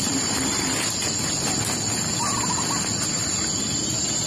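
Steady high insect drone in the undergrowth, with a few rustles and sharp clicks as the fish trap is handled among the grass and ferns. About halfway through, a brief run of short rising bird-like call notes.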